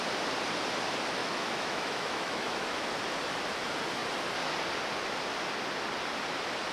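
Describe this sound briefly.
Steady rushing wash of surf on a sandy beach.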